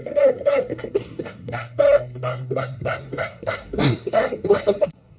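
A baby laughing: a long string of short giggles, each rising and falling in pitch, about three a second, cutting off abruptly near the end.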